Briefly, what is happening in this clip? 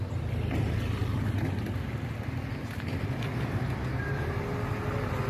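MAN TGM 18.290 refuse truck's six-cylinder diesel engine idling with a steady low hum, while blue plastic recycling bins are wheeled and hooked onto the rear bin lifter.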